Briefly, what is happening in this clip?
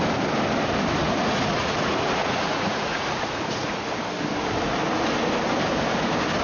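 Rough-sea surf breaking and washing up a sandy beach: a steady rush of water that swells and eases as each wave comes in.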